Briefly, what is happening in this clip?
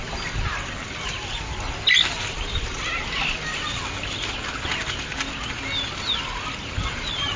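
Chickens in a farmyard clucking, with many short high peeps and chirps throughout.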